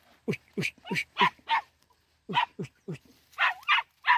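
Young Vietnamese native hunting dog barking while it works a scent in undergrowth: about a dozen short, sharp barks in three quick runs.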